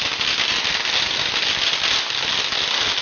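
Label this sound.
firecrackers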